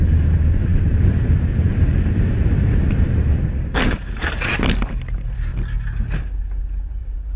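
Steady low engine and road rumble of a vehicle edging forward between lanes of stopped traffic. About three and a half seconds in comes a short cluster of sharp knocks and clatter, the loudest thing heard, and the rumble gets quieter near the end.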